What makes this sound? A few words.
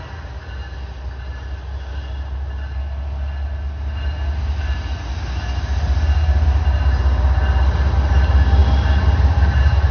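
locomotive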